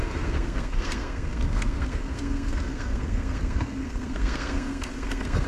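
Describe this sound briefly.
Wind rushing over the action camera's microphone and knobby tyres running over dirt as a downhill mountain bike (Intense M16) descends a trail, with the bike's frame and chain clattering over bumps all through.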